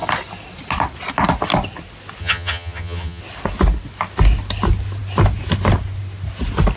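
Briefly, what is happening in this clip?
GoldieBlox plastic pieces clicking and knocking irregularly as they are handled and pushed onto the pegs of a plastic pegboard.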